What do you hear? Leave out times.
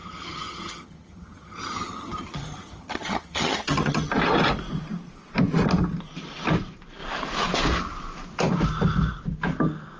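Gloved hands working a steel rod in a cast-iron bench vise: irregular scraping and rubbing, with several sharp clanks of metal against the vise.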